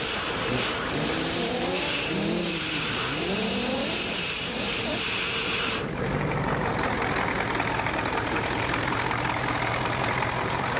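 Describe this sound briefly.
Ford diesel truck engine running steadily with no exhaust system or muffler fitted, shortly after starting from sitting two months.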